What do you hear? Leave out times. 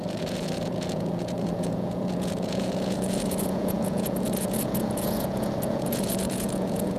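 Yamaha Tracer motorcycle engine running under way on a ride, with a rush of wind noise. The engine holds a steady pitch for most of the time, dips a little.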